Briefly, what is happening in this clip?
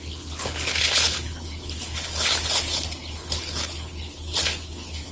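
White mini quail (button quail) scratching and pecking in loose rice bedding and newspaper.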